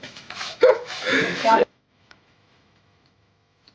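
Voices and laughter that stop abruptly just under two seconds in, followed by faint quiet with a few light clicks.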